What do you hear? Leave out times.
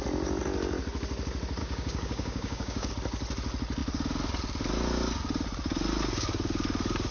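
Dirt bike engine starting.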